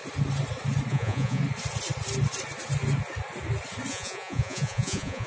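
Wind buffeting the microphone: a gusty, choppy low rumble with a few sharper, hissy gusts.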